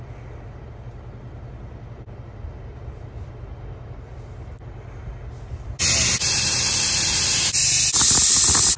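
A low steady hum, then about five and a half seconds in air hissing loudly out of an off-road tire's valve stem for about three seconds, with a couple of brief breaks: the tire is being aired down for the trail.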